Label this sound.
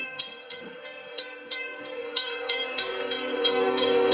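train horn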